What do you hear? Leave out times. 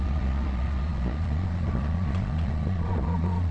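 Tuk-tuk (auto-rickshaw) engine running steadily as it drives along the road, heard from inside the open cab.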